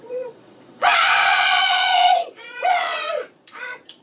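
A woman's voice screaming loudly for about a second and a half, then letting out a shorter cry and a brief one near the end, after a few soft moans.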